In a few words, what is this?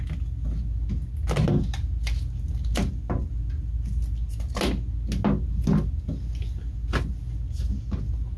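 shrink-wrap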